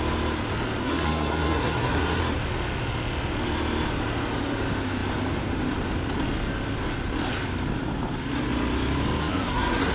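Adventure motorcycle engine running under way on a dirt track, its pitch rising and falling with the throttle, over a steady rush of noise. Two short knocks come in the second half.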